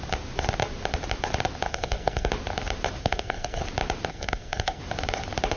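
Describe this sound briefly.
Long acrylic fingernails tapping and scratching rapidly on a paper-wrapped gold leaf packet right at the microphone. The result is a fast, irregular patter of small clicks.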